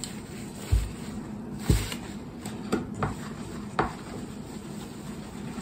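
A paper towel wiping marker off a dry-erase board, with a run of soft knocks about once a second through the first four seconds as the wiping hand bumps the board.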